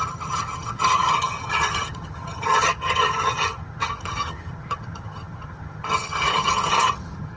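Empty metal tuna can scraping on concrete as a cat licks out the last of the tuna and pushes it along. The scraping comes in repeated short bursts, the loudest near the end.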